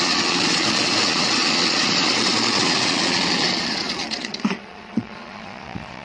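Hi-Winch 9500STD 12-volt electric winch motor running as it spools its steel wire rope in. About four seconds in the motor stops and its whine falls in pitch as it spins down. Two sharp clicks follow.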